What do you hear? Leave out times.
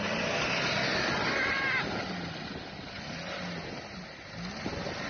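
Pickup truck's diesel engine running at high revs, its pitch wavering up and down.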